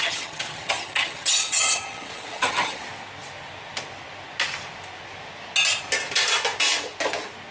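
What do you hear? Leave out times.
Chopped seafood being mixed in a stainless steel bowl: repeated sharp clinks and scrapes against the metal, coming in irregular clusters.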